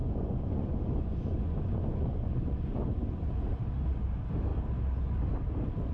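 Steady wind noise buffeting the microphone of a camera on a moving road bicycle.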